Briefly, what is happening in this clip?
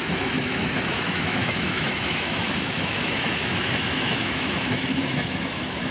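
Vintage railway coaches rolling past behind a departing steam locomotive: wheels clattering over the rail joints with a thin squeal of steel wheels on rail.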